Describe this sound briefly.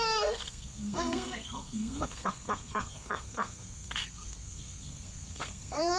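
A toddler's voice.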